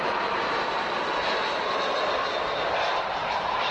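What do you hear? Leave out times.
Jet airliner's engines passing close by.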